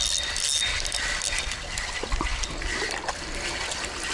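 Water trickling and splashing softly at the river's edge, an uneven hiss with no single loud event.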